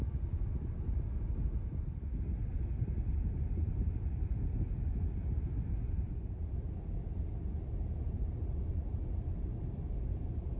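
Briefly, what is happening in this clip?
Steady low road and tyre noise mixed with wind, heard inside the cabin of a Tesla Model Y cruising uphill at highway speed; the car is electric, so no engine is heard.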